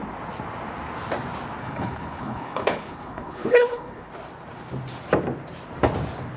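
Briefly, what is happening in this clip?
Pine board and rip fence being set up on a circular dimension saw's metal table: a run of sharp knocks as the board is laid down and moved against the fence.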